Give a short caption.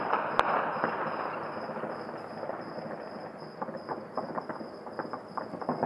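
Distant fireworks and celebratory gunfire crackling and popping.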